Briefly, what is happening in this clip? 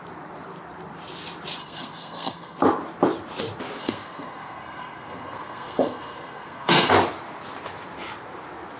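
Knife cutting through a crusty loaf of bread on a plastic cutting board.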